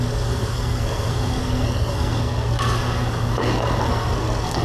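Badminton rackets striking a shuttlecock during a doubles rally: two sharp cracks, about two and a half and three and a half seconds in, over a steady low hum.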